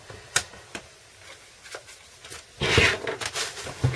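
A single sharp click about half a second in and a few faint handling taps, then near the end a loud crinkling rustle of bubble wrap being handled.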